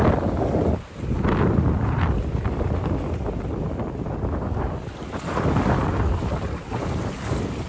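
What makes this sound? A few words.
wind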